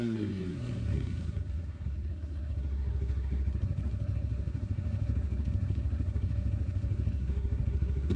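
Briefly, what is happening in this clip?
Yamaha Sniper 155's single-cylinder four-stroke engine idling through an aftermarket replica Pro GP-type exhaust, blipped in short free revs that rise and drop back to idle.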